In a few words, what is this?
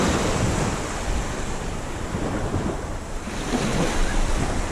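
waves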